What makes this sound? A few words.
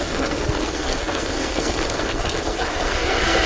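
winery machinery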